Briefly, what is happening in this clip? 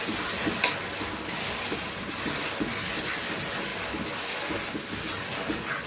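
A wooden spoon stirs a tomato and onion sauce frying in a metal pot, over a steady sizzle. The spoon scrapes and ticks against the pot.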